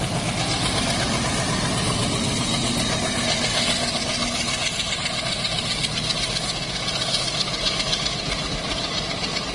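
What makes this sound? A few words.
diesel locomotive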